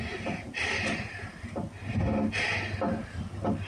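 A man's heavy, labored breathing in a series of loud breaths, which he puts down to lungs damaged by disease, with a few light clicks from hardware being handled.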